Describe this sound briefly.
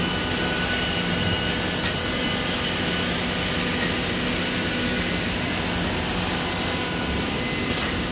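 Automatic edge banding machine running steadily with its dust extraction: a dense, even machine noise with a constant low hum. A few small ticks come through it.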